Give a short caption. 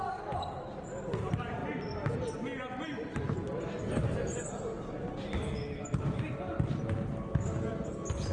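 A basketball bouncing again and again on a hardwood gym floor, mixed with players' indistinct voices, in the echo of a large gymnasium.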